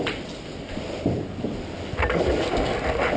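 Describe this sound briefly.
Footsteps crunching and scuffing on a concrete floor covered in debris.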